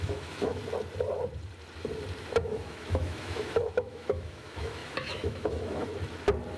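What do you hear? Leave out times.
Chopped onions frying in hot oil in a metal pot, with a steady sizzle.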